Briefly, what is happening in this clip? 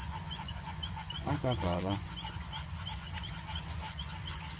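Night chorus of crickets and other insects: a steady high-pitched trill with rapid, evenly repeated chirps over it, running unbroken.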